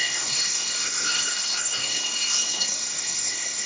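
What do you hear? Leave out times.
Vertical band sawmill running and ripping sengon boards: a steady high-pitched whine from the blade over a hiss of cutting, with short, slightly lower squeals coming and going.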